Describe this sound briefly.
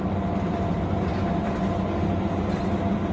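Cabin sound of a Nissan Diesel RA273MAN city bus under way: the diesel engine and drivetrain run with a steady hum.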